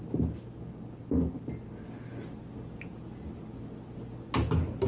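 Knocks and clinks of a ceramic bowl and a small glass dish being picked up and moved on a tabletop. There is one sharp knock about a second in, then a few quick knocks and clinks close together near the end.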